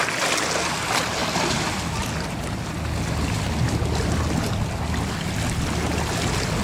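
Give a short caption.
Batam Fast 12 high-speed passenger ferry passing.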